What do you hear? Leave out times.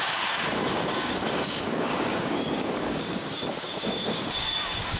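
Narrow-gauge (760 mm) steam locomotive drifting slowly into a station with its train.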